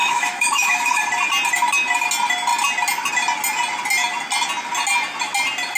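Metal bells on grazing goats clinking and ringing without a set rhythm, several bells at different pitches sounding together.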